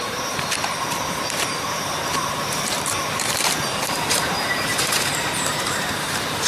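Forest ambience: a steady faint hiss with thin high tones, broken by scattered light clicks and taps at irregular intervals.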